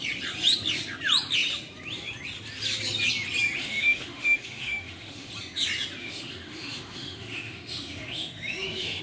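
Many birds chirping and calling over one another in quick, high chirps, with a short run of clear whistled notes about three and a half seconds in.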